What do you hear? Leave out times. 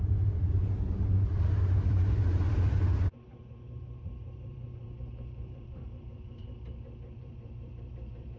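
Pontoon boat's motor running under way.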